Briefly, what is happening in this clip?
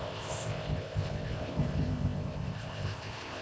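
Diesel engines of a Ford 6600 tractor and a small dump truck running, swelling and easing off several times as the tractor pulls the truck out of loose soil.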